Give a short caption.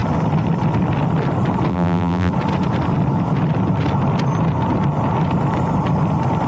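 Steady rush of wind and tyre noise from a road bike descending at speed, with wind buffeting the microphone.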